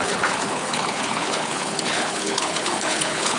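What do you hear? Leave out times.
Street ambience heard from a moving bicycle: a steady hiss of wind and tyre noise with scattered light clicks.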